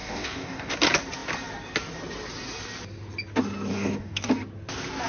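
Supermarket background: a steady low hum with scattered clicks and knocks of handling, and a short mechanical whirr about three and a half seconds in.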